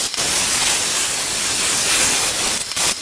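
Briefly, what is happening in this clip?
CNC plasma torch on a Langmuir Crossfire Pro table cutting steel plate: a steady loud hiss of the plasma arc and air.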